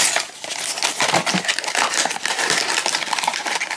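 Small cardboard blind box handled and opened by hand, its flaps bent and pulled open, giving a dense run of crinkling, scraping and clicking.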